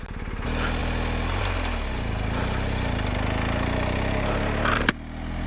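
BMW R1250 GS Adventure's boxer-twin engine idling, then pulling away from a stop about half a second in with rushing wind building. The engine pitch drops and climbs again at a gear change about one and a half seconds in. A sharp click comes about four and a half seconds in, followed by a brief dip in level.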